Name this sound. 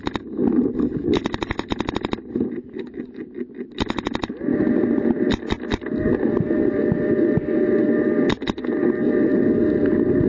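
paintball marker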